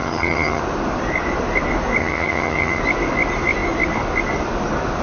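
Steady rush of a shallow, fast mountain river flowing over stones, with a run of short, high chirps from a small animal, about five a second, in the middle.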